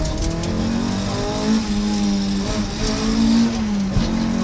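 Opel Kadett GTE Group 2 rally car's four-cylinder engine heard from inside the cabin, revving hard with its pitch rising under acceleration for the first couple of seconds, then holding high, with a quick dip near the end.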